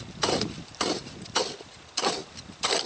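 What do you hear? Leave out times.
Military trenching shovel chopping into dry, sandy dirt to dig a pit.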